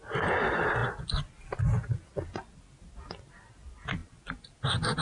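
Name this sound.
knife sharpening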